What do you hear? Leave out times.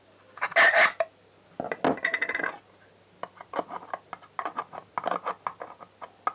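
A flathead screwdriver working the hole in a metal jar lid to widen it, in metallic clicks and scrapes.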